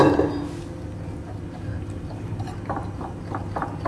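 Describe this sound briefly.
Wire whisk stirring thin batter in a glass bowl, with light ticks of the whisk against the glass.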